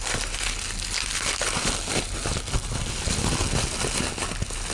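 Plastic bubble wrap crinkling and crackling irregularly as hands unwrap an item from it.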